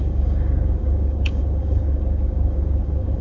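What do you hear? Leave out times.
Steady low hum of a car running, heard inside its cabin.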